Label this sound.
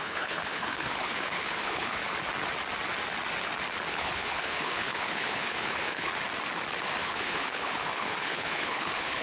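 rain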